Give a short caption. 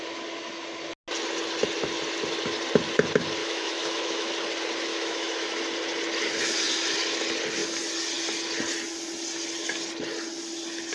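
A stone mortar and pestle being pounded.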